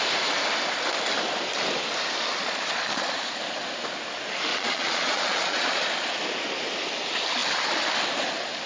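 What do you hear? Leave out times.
Small sea waves breaking and washing up on a sandy shore.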